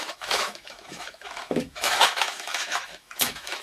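Latex 260 modelling balloons rubbing and squeaking against each other and the hands as the leftover tail is wound around the twisted pinches, with irregular bursts and a short low squeak just before two seconds in.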